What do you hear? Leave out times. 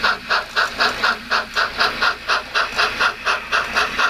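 Sound system of a model Baldwin 2-6-0 steam locomotive.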